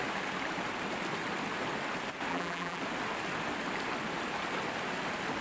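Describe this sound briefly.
Shallow river rushing steadily over rocks and small rapids.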